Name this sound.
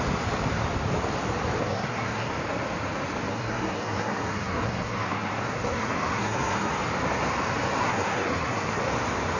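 traffic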